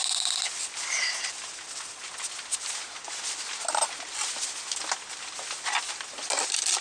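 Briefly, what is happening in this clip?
Irregular clinks, taps and scraping of small rusty cast-iron camp-stove parts being handled, wiped with a rag and set down.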